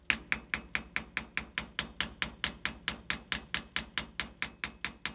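A large hammer rapidly tapping a roll pin into a rifle bolt held in a vise, about six light, even taps a second, to drive the pin that retains the firing pin.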